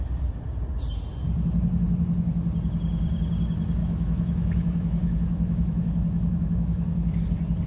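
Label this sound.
motor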